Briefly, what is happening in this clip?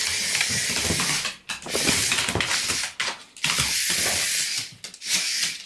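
Small electric motors of battery-powered toy cockroaches running with a high, hissing, rattling whir, starting and stopping several times.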